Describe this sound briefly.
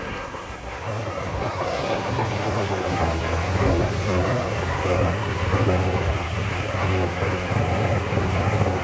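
Diesel engines of heavy earthmoving machinery (dump trucks and a bulldozer) running under load.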